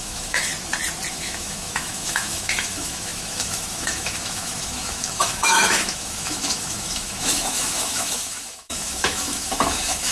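Onion and spice masala sizzling in hot mustard oil in a metal kadai while a metal spatula stirs it, scraping and clicking against the pan. The loudest scrape comes about halfway through, and the sound cuts out for a moment a little before the end.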